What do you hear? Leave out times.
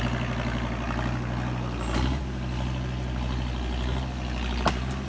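Log skidder's engine running under load as it drags a log: a steady low drone with occasional sharp knocks.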